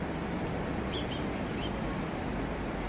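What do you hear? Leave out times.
Small birds chirping in short, high calls scattered through a steady outdoor hiss.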